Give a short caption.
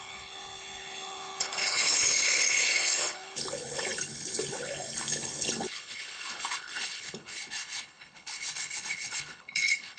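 Cordless Dremel-type rotary tool grinding the slot of a steel airsoft cylinder to widen it.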